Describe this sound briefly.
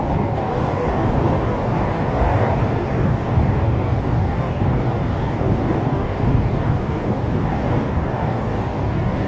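Running noise heard inside a JR West 521 series electric multiple unit, motor car KuMoHa 521: a steady rumble of wheels and running gear on the rails.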